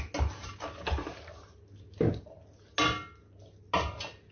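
Wooden spoon stirring raw chicken pieces in seasoning in a stainless steel pot, with wet squelching and scattered knocks of the spoon against the pot. The loudest knock, about three seconds in, leaves a short metallic ring.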